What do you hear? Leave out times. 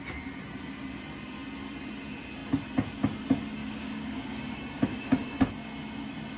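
Breville centrifugal juicer running steadily as vegetables are pushed down its feed chute, its motor giving a constant hum and whine.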